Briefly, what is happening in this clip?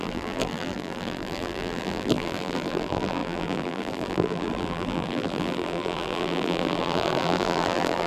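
Mountain bike rolling down a rocky, gravelly trail: tyres crunching over loose stones, with frequent sharp knocks and rattles from the bike as it hits rocks.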